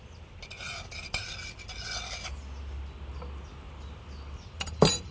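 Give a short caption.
A metal spoon scraping and stirring in a stainless steel saucepan, moving a garnish of salmon roe, wild cherries and leaves.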